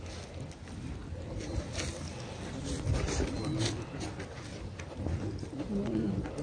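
Low, soft cooing calls of a bird, twice, around the middle and again near the end, over faint murmuring voices and a few light knocks.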